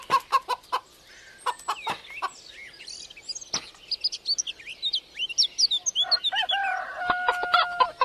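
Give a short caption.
A flock of chickens clucking and calling.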